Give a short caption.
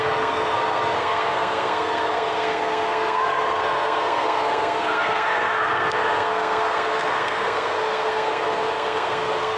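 Steady droning hum of a large indoor football hall. Over it come scattered, echoing shouts of players on the pitch.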